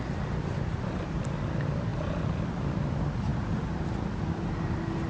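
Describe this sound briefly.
Tabby cat purring up close while being stroked: a steady, low, pulsing rumble.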